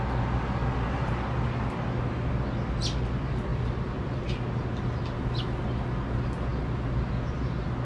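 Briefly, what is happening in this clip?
House finches chirping.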